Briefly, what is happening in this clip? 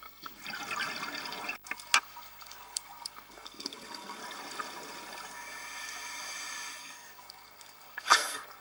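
Scuba diver's regulator exhaust underwater.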